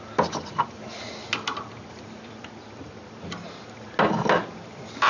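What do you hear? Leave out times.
A 6-32 bottoming tap being turned by hand into brass, cutting dry: it squeals in short bursts with small clicks and ticks between.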